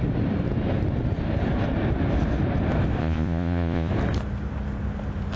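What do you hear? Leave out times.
CSX freight train rumbling past on the rails, with wind on the microphone.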